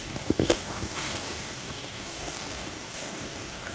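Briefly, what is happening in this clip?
Steady background hiss with rustling and a few knocks from movement inside a fabric hunting blind.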